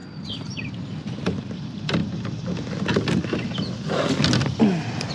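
Scattered knocks and clicks of a paddle and gear being handled against a plastic sit-on-top kayak, over a steady background hiss.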